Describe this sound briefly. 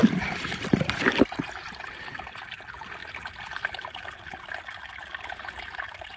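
A hand swishing a freshly dug wapato tuber in a shallow running stream.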